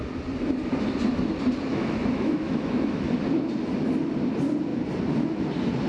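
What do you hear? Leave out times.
Berlin U-Bahn train on the U2 line running through the station.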